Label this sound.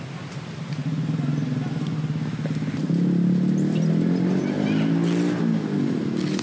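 engine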